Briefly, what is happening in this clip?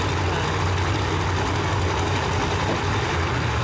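Supercharged no-prep drag car's engine idling at the starting line through open headers, a steady, loud, deep running sound.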